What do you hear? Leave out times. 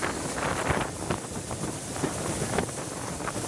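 Wind buffeting the microphone held out from the moving SR West Country Class steam locomotive 34027 Taw Valley, over the train's running noise with irregular knocks.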